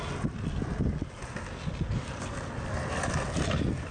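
Skateboard wheels rolling over concrete with a steady rumble, and a scattering of short knocks and scrapes from the board.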